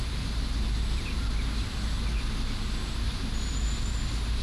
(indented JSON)
{
  "title": "煉油廠南門綠地, Taoyuan Dist. - Next to the refinery",
  "date": "2017-07-27 07:01:00",
  "description": "Next to the refinery, traffic sound, birds sound, dog",
  "latitude": "25.03",
  "longitude": "121.31",
  "altitude": "87",
  "timezone": "Asia/Taipei"
}